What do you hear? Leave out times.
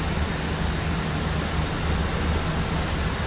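Airplane cabin noise in flight: a constant low engine drone under a broad rushing hiss, with a thin steady high whine on top.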